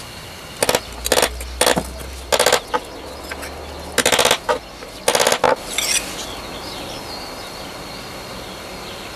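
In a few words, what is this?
scraping tool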